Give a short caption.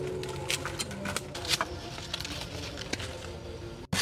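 Large knife chopping at bamboo shoots: a run of sharp, irregular knocks.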